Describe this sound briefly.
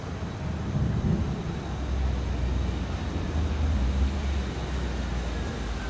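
Rolling thunder.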